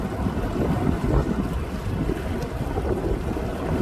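Wind buffeting the microphone aboard a moving boat: a steady low rumble with water noise beneath it.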